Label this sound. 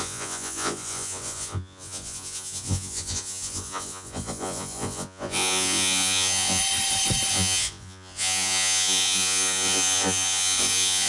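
power drill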